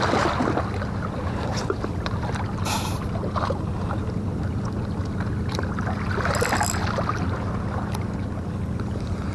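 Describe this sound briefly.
Steady low motor drone with fixed pitched hum lines, under wind noise on the microphone, with a few brief knocks or rustles.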